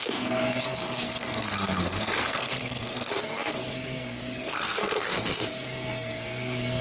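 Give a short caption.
A small electric motor humming steadily, with several short scratchy, rustling noises over it.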